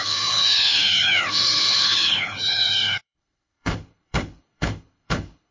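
Several cats meowing over one another, loud calls that fall in pitch, stopping abruptly about three seconds in. After a brief silence comes an even run of short knocks, about two a second.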